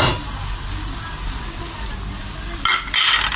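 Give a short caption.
Vegetables sizzling as they fry in a stainless steel pot while a utensil stirs and scrapes through them, with scattered clicks against the pot.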